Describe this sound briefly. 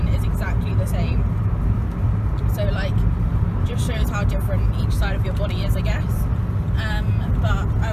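Steady low rumble of a car's engine and tyres heard inside the cabin while driving.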